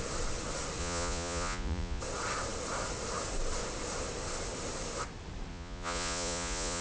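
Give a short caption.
Airbrush spraying paint in long hissing passes, with four short pauses where the spray stops.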